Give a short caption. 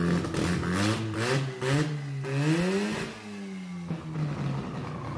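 Rebuilt rotary engine on its first test run, revved up and back down several times between stretches of steady running.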